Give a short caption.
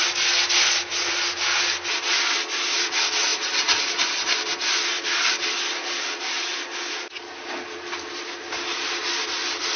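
A cloth rubbing in quick back-and-forth strokes over a wooden hammer handle, wiping on wood stain, over a faint steady hum. One sharp knock stands out late on.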